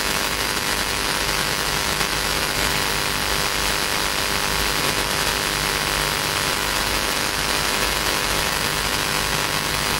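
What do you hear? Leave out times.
Steady recording hiss with an electrical mains hum and several steady buzzing tones, unchanging throughout, with no speech coming through.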